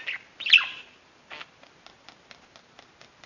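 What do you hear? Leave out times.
Pet budgerigars chattering and warbling.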